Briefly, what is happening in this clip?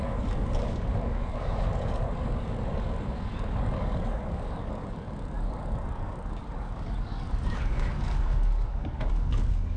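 Steady wind rumble on the microphone with road traffic noise, as heard while cycling.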